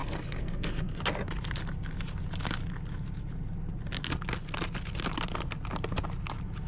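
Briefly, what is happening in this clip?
Fishing tackle being handled aboard a small boat: irregular clicks, knocks and plastic crinkling over a steady low hum.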